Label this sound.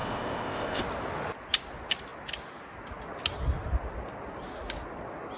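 tent pole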